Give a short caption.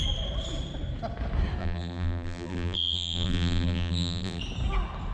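Rackets hitting a family-badminton shuttlecock back and forth in a doubles rally, a string of short knocks echoing in a large gym hall, mixed with players' voices calling out.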